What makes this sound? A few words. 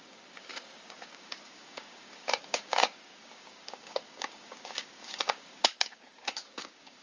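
phone housing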